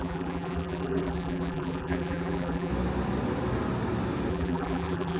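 Steady low rumble of diesel construction machinery, excavators and a pile-drilling rig, working, with a steady hum held through it.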